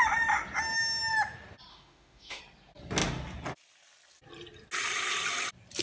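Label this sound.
rooster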